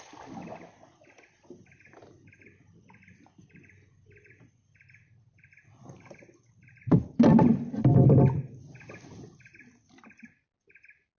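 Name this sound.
bird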